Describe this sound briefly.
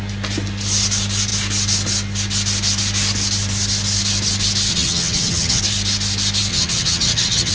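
800-grit sandpaper rubbed by hand in quick back-and-forth strokes over a wet plastic headlight lens, a steady scratchy hiss as it takes off the oxidised, hazed surface layer. A steady low hum sits underneath.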